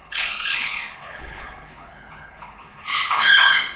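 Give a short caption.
Indian ringneck parakeets giving harsh squawking calls in three bursts.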